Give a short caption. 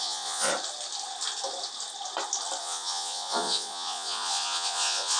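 Oil sizzling and crackling around seer fish (vanjaram) slices shallow-frying in a nonstick pan, with a few taps and scrapes of a wooden spatula as pieces are lifted out.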